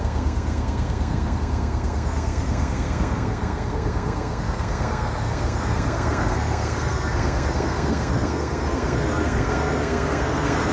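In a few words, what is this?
motorhome engine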